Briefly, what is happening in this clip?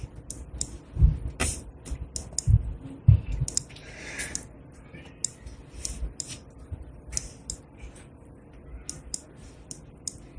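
Computer mouse buttons clicking irregularly, many short sharp clicks.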